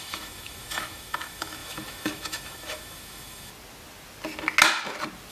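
Small handheld paper punch (Itty Bitty heart punch) punching hearts out of white cardstock: soft paper rustling and small clicks, then one loud sharp snap near the end as the punch cuts through.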